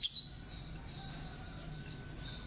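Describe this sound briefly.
Cinereous tit (gelatik batu) singing a continuous fast, high chatter filled with bar-winged prinia (ciblek) phrases.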